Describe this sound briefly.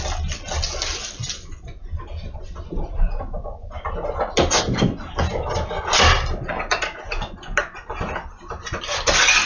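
A cardboard trading-card blaster box being cut open with a knife and handled: scrapes, rustles and clicks.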